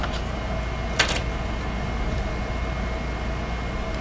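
Steady low background hum throughout, with one short scratchy rip about a second in as tape is pulled off the guitar's headstock at the truss rod opening.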